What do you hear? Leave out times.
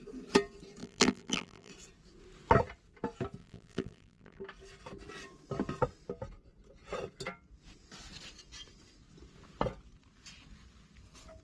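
Metal camp cookware clinking and knocking as it is handled and set down on a log: a run of irregular sharp clinks and knocks.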